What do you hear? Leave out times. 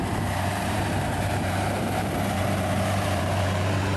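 Claas Jaguar self-propelled forage harvester and Steyr tractors running at work in the field.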